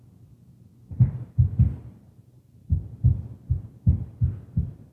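Heavy footfalls stomping on the floor of the apartment above, heard through the ceiling as muffled, low thuds: three in quick succession about a second in, then a run of about seven more at an uneven walking pace.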